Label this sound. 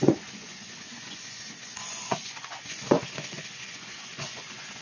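water tap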